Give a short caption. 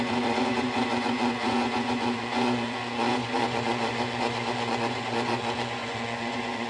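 Personal cup blender running steadily, its motor whirring as it blends spinach, watermelon, banana and coconut water into a smoothie.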